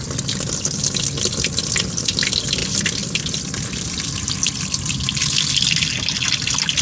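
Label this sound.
draining coolant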